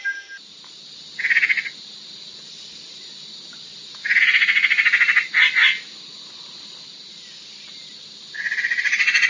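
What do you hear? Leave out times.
Black magpie (Platysmurus leucopterus) calling.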